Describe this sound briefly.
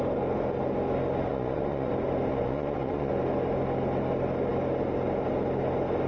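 Diamond DA40 single-engine light aircraft in flight just after takeoff, its engine and propeller making a steady, loud drone heard from inside the cabin.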